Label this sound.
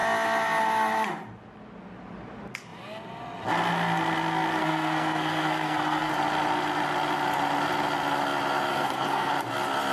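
electric motor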